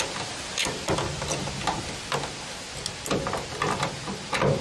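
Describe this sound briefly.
Irregular clicks, taps and scrapes of a screwdriver and a stainless steel antenna mount plate being worked by hand into a pickup truck's bed-rail stake hole, with clusters of sharper knocks now and then.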